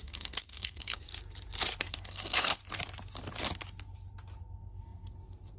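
A Pokémon booster pack's foil wrapper torn open by hand: a quick run of tearing and crinkling over the first four seconds, then it goes quiet.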